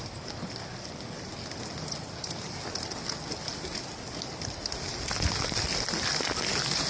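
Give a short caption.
Steady patter of light rain.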